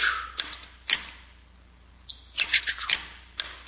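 Computer mouse button clicks: a scattered series of short, sharp clicks, some in quick pairs like double-clicks opening folders.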